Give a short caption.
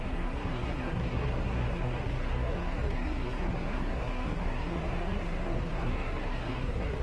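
Steady hiss-like noise with a low hum and no voice: the live video-call audio has dropped out while the guest is in mid-sentence, leaving only line noise.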